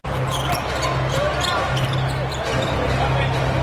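Basketball game sound on a hardwood court: a ball being bounced and short clicks and squeaks of play over a steady low hum. A brief dropout comes just after the start, where the picture cuts.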